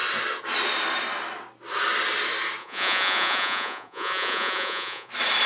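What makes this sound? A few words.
breathing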